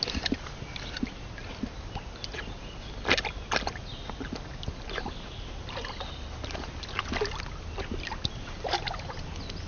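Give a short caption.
Akita dog wading in water, making small irregular splashes and sloshes.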